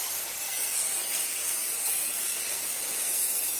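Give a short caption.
Oxy-fuel cutting torch hissing steadily as its flame and oxygen jet cut through steel plate.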